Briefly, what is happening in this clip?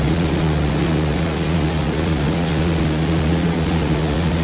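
Vacuum pumps of a Laguna SmartShop 1 CNC router running with a steady rushing noise.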